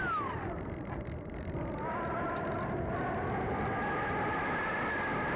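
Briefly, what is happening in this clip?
Onboard sound of a Sky Surfer electric RC motor glider in flight: steady wind rush over the airframe.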